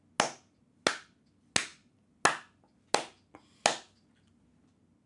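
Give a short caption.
One person's slow clap.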